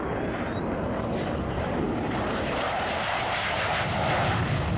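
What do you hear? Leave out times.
Single-engine turbofan of an F-16 Fighting Falcon jet fighter making a low, fast pass.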